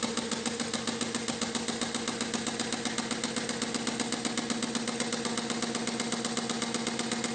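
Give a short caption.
Model inverted hit-and-miss engine running on compressed air in straight four-stroke mode, wide open on about 100 psi.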